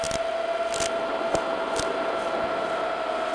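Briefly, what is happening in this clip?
A QAV210 racing quadcopter's RCX H2205 motors and DAL tri-blade props whining at a fairly steady throttle.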